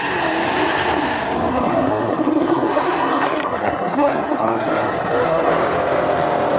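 Two Dodge Challenger SRT Hellcats' supercharged 6.2-litre Hemi V8s at full throttle, accelerating hard down a drag strip. The engine note climbs in pitch through the gears.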